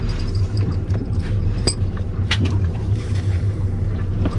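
Boat engine running at idle, a steady low hum, with a few sharp clicks and knocks on deck.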